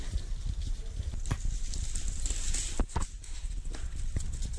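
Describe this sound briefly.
Basenji puppies' claws clicking on a hardwood floor as they scamper about, many quick irregular clicks over a low rumble.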